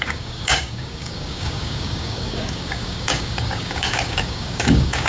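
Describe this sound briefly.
Small screwdriver prying a steel snap ring out of its groove in a 47RE transmission's forward clutch retainer.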